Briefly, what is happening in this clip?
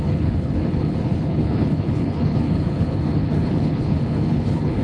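Airliner cabin noise in flight: jet engines and rushing airflow heard from inside the cabin as a steady low rumble, with a faint steady hum under it.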